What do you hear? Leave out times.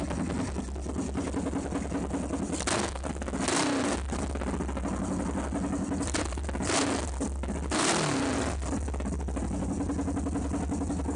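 Suzuki GS500E's air-cooled parallel-twin engine running through a dual exhaust and idling steadily.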